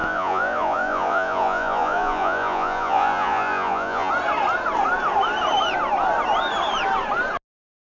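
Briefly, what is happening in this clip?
Fire truck siren in a fast yelp.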